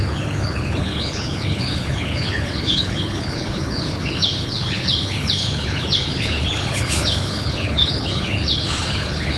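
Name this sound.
birds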